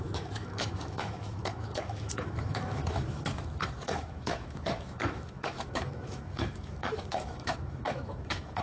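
Horse's hooves clip-clopping at a walk: a steady rhythm of sharp strikes, about two to three a second.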